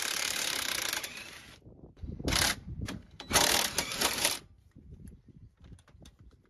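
Cordless impact wrench running on suspension nuts that have been freed with an extension bar: one long run of about two and a half seconds, then two shorter bursts, followed by faint clicks of the tool and parts being handled.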